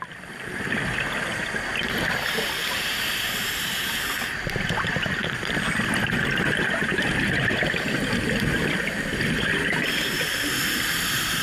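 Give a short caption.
Scuba diver's breathing through a regulator, heard underwater through a camera housing: a muffled, steady bubbling.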